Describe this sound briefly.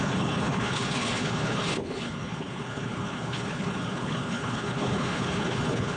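KitchenAid stand mixer running steadily, its beater churning thick cream cheese batter in a stainless steel bowl.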